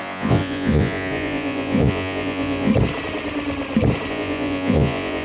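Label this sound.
model engine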